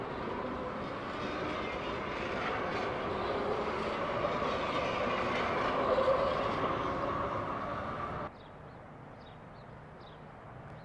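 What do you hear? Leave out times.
Calgary C-Train Siemens-Duewag U2 light rail cars running past the platform: wheel and running noise with a steady whine, growing louder.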